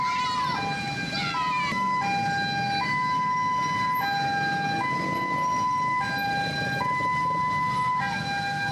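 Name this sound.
siren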